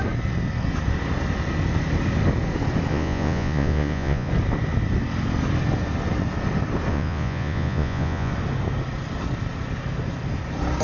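Yamaha XSR155's single-cylinder engine running steadily at cruising speed, with wind and road rush heard from the rider's position.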